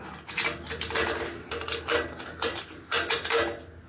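Light, irregular clicks and taps of a plastic reflector being handled against a steel trailer frame, about seven in all, the two loudest near the end.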